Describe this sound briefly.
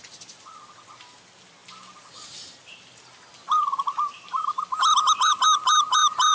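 Zebra dove (perkutut) singing: phrases of rapid, repeated cooing notes, with single quieter notes between.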